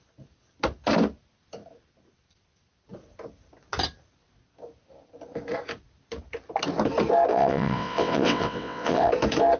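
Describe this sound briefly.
Scattered light clicks and handling noises.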